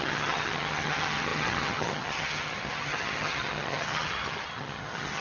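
Steady noise of an ice hockey game in a rink: skates scraping the ice and spectators' voices, with a few sharp stick-and-puck knocks.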